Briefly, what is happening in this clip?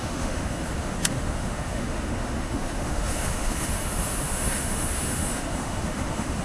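Steady low rumble of wind buffeting the microphone over rushing tailrace water.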